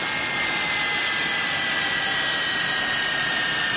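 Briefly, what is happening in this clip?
C-17 Globemaster III's four turbofan engines running on the ground: a steady jet whine made of several high tones.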